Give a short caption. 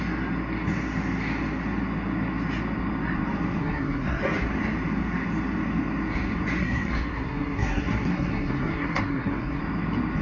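Steady rushing of a two-hose bench torch flame while a glass rod is heated in it, with a few faint light clicks.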